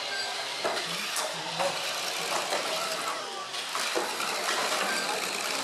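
Small RC banger cars racing on a carpet track: their motors run steadily, and about ten sharp plastic knocks and clacks come through it as the cars bump one another and the barriers.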